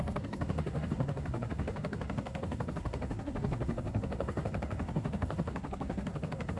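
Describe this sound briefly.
Helicopter rotor and engine noise heard through the aircraft's onboard audio, a steady fast chopping with a hum underneath.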